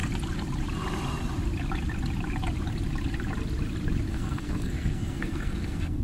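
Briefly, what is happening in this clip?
Water trickling and splashing as hands scoop it from a stream to wash the face, in irregular bursts over a steady low rumble.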